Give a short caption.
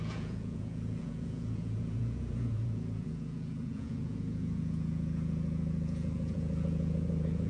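Hyundai Genesis Coupe 2.0T's turbocharged four-cylinder engine on a chassis dyno.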